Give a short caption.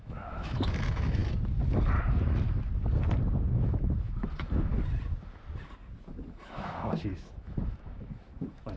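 Wind buffeting the microphone in a heavy low rumble.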